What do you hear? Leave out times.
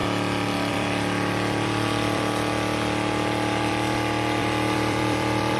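Burnout.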